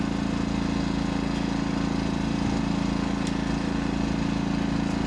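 Fishing boat's engine running steadily, a loud even drone, with a brief break near the end.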